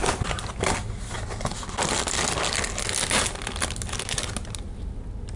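A cereal box being opened: a few sharp snaps as the cardboard top is pulled open, then the plastic inner bag crinkling and tearing, densest about one and a half to three seconds in and thinning out after.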